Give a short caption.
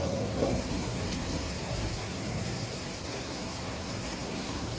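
Heavy rain mixed with small hailstones pelting a wet street and paving in a steady hiss.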